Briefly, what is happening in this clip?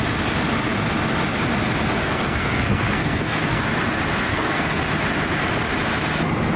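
Wind and road noise inside a moving Fiat Uno camper car: a steady, loud rush with no distinct engine note standing out.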